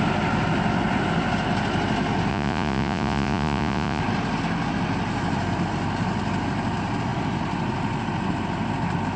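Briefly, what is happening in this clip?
Self-propelled chili pepper harvester running as it works along the crop rows.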